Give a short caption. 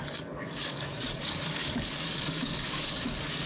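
A chain brush scrubbing a motorcycle drive chain: a scratchy bristle noise with many small clicks from the chain links.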